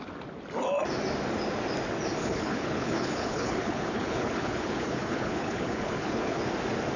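Steady rushing noise of wind on the microphone mixed with water around a kayak paddling into a headwind. It starts suddenly about half a second in.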